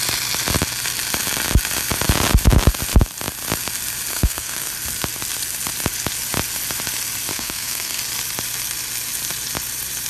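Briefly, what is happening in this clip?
Coral mushrooms frying in oil in a stainless steel pan, well browned.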